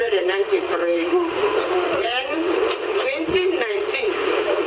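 Only speech: a woman talking into a handheld microphone.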